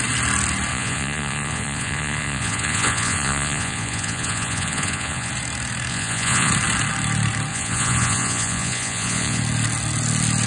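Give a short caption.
Seppi RC 50 remote-controlled forestry mulcher's 50 hp diesel engine running steadily under load while its front hammer rotor shreds small conifers and brush.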